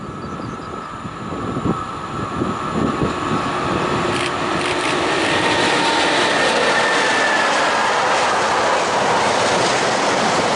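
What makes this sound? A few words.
freight train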